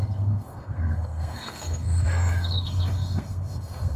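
A few short bird chirps about two seconds in, over a low steady outdoor rumble.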